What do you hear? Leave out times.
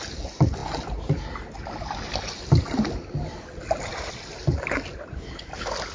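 A long wooden oar rowing a wooden country boat.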